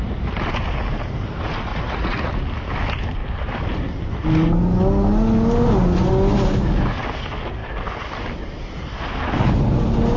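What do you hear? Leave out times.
Nissan GT-R R35 twin-turbo V6 accelerating hard, heard from inside the cabin: four pulls in which the engine note climbs and drops back at each gear change. Between the pulls there is a steady rushing of wind and tyre noise from a mountain bike running fast down a dirt trail.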